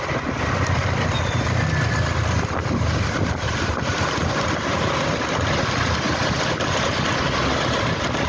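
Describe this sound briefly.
Motor scooter riding through town: steady engine and road noise with wind on the microphone. The low rumble swells and eases a little as the speed changes.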